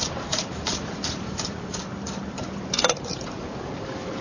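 Chef's knife chopping leek finely on a wooden cutting board, a quick even run of about three cuts a second that stops about two and a half seconds in with one louder knock.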